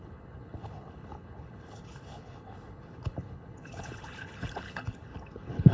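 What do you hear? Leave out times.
Large knife cutting through a raw chicken on a wooden cutting board.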